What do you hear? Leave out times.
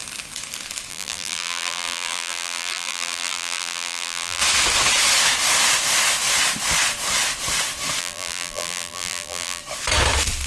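Spam fried rice sizzling in a nonstick wok while a plastic spatula scrapes and tosses it in quick strokes.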